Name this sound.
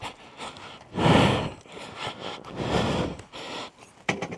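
breathing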